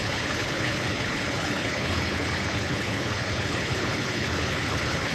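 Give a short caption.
Tea-processing machinery running on a factory floor: conveyors and leaf-processing machines make a loud, steady mechanical din with a low hum.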